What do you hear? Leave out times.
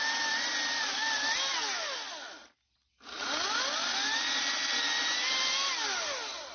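HART 40-volt brushless cordless chainsaw cutting a tree limb in a series of runs. Each run is a motor-and-chain whine that rises as the trigger is pulled, holds steady and winds down on release, with two brief breaks early on.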